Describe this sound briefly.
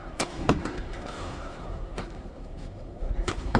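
Badminton rackets striking a shuttlecock back and forth in a doubles rally: a string of sharp hits, some close together.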